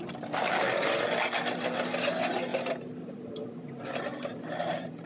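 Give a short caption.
Hard 3D-printed PLA wheels of a Razor kick scooter rolling over asphalt: a rough, rattling rumble that grows louder and quieter as the rider circles. A few sharp knocks.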